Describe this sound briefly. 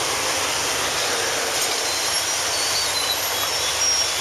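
Hitachi ZX870-3 excavator working rubble with its bucket: steady engine and hydraulic running noise.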